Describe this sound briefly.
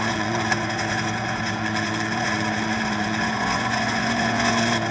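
Tour boat's engine running steadily with a droning hum.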